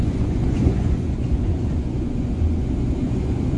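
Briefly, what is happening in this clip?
Steady low rumble of road and engine noise heard from inside a moving vehicle.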